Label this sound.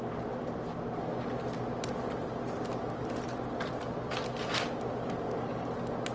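grill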